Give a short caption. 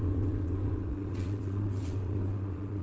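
Samsung front-loading washing machine running, its drum motor giving a steady hum as the drum turns the wet load.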